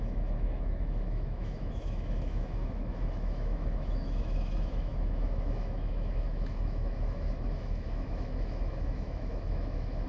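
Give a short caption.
Steady low rumble of a large cruise ferry passing close by, mixed with wind buffeting the phone's microphone.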